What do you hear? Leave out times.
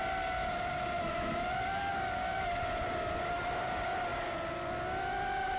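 ImmersionRC Vortex racing quadcopter's four brushless motors and 5040 propellers whining in flight.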